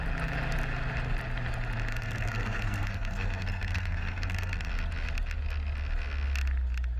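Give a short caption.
Yamaha Apex snowmobile's four-stroke engine running at trail speed with track and wind hiss. The engine note dips and rises briefly.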